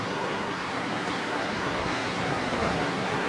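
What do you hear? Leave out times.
Baltic Sea surf breaking and washing up a sandy beach.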